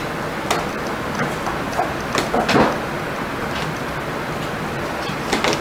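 Kittens' paws and claws tapping and scrabbling on a plastic pet carrier and wooden floor while they play: scattered light clicks at an uneven pace, bunched together about two to two and a half seconds in and again near the end.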